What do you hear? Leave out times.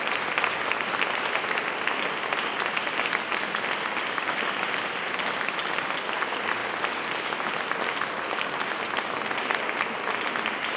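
Audience applauding: many people clapping steadily, a dense patter of hand claps.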